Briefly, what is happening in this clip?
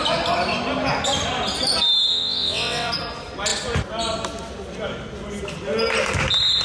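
Sounds of a basketball game in a large gymnasium: a basketball bouncing on the hardwood floor amid constant voices from players and spectators, all echoing in the hall.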